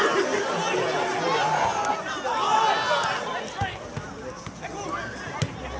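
Football spectators chattering and calling out, several voices overlapping, thinning out about two-thirds of the way through. A few sharp knocks come near the end.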